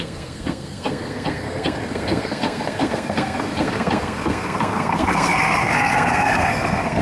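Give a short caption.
A small narrow-gauge steam locomotive moving slowly past.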